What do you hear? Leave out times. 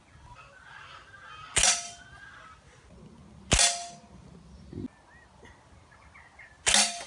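Four shots from an old Webley Hawk .22 break-barrel spring-piston air rifle.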